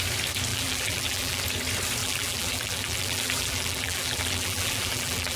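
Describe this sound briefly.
Chicken karaage deep-frying in hot oil, a steady dense sizzle, in oil run at high temperature for a short fry.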